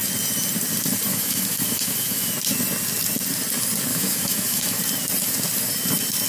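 Firewood burning in an open fireplace, crackling with scattered sharp pops and snaps over the low, steady rush of the flames. The loudest pop comes about two and a half seconds in.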